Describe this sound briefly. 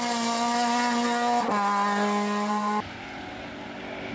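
Race cars driven flat out past the roadside one after another, engines revving high and dropping back through gear changes. First a small rally car.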